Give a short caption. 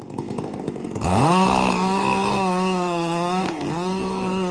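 Large two-stroke chainsaw cutting a fir stump.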